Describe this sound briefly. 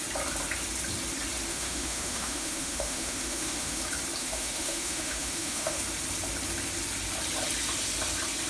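Water spraying from a micro-fine-bubble shower head into a glass pitcher: a steady hiss of spray.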